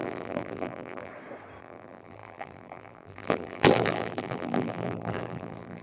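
A Super Bulldog 30 g firecracker goes off about three and a half seconds in with one sharp, loud bang, just after a smaller crack.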